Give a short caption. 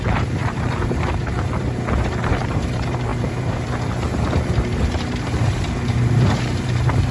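Motorboat running at speed over open water: the engine's steady low drone under wind buffeting the microphone, with repeated splashes of spray and slaps of the hull on the waves.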